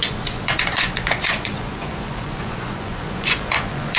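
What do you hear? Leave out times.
Scattered small clicks and taps of 3D-printed plastic clock parts being handled, pressed together and set down on a wooden tabletop.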